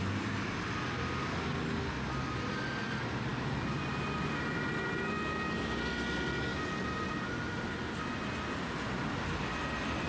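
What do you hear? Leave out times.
German two-tone emergency sirens (Martinshorn) of fire engines answering a call, alternating between two pitches and growing steadily louder as the vehicles approach, over road traffic noise.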